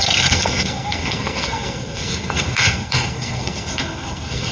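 Paper page of a picture book being turned: a brief soft swish, then a few faint clicks.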